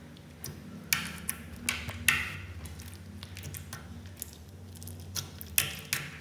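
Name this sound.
slime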